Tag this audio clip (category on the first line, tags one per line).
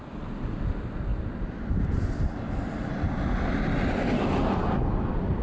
Sound effects > Vehicles
vehicle
traffic
car